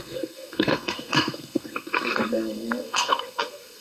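Handling of a clear plastic slime container: a series of irregular sharp plastic clicks and crackles.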